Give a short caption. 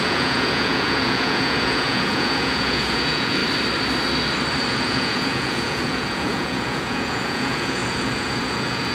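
Freight train of covered hopper wagons rolling slowly past: a steady rumble and rattle of wheels on rail.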